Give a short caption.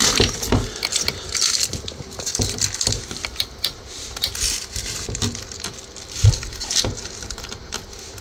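Close handling noise: irregular rustling and light clicks, with a few louder knocks of something hard being handled.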